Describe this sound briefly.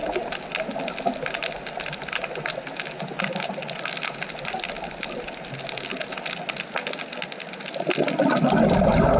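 Scuba diver's exhaled bubbles rushing from the regulator, heard underwater.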